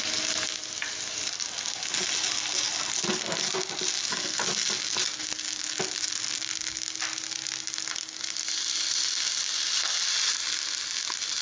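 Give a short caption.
Diced pork frying in a tiny metal wok, a steady sizzle, with a small wooden spatula stirring and scraping against the pan in little clicks.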